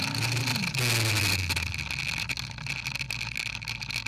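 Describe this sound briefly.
Snowmobile engine running under throttle, recorded from the rider's seat.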